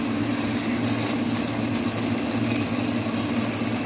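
Minced beef and chopped tomatoes frying on a high flame in an aluminium pot, a steady sizzle over a constant low hum.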